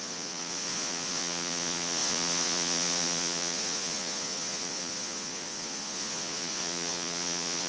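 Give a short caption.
Sea surf washing onto the shore, a steady rush that swells and eases in a few slow surges.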